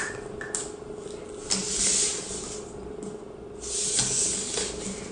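Handling of folded paper and a marker pen: a couple of light clicks near the start, then two soft scratchy rustles, the second about four seconds in as the marker draws on the paper. A faint steady hum runs underneath.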